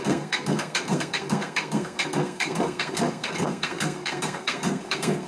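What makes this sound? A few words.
machine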